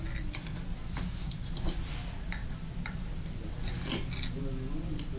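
Metal spoon clicking and scraping in a glass measuring cup of dry cornstarch: scattered light ticks, the sharpest about four seconds in.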